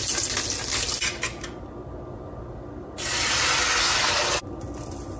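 Kitchen tap running with light clinks and clatter for the first two seconds. About three seconds in comes a separate steady hiss of about a second and a half that starts and stops abruptly.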